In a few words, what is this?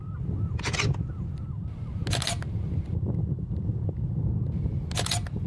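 camera shutter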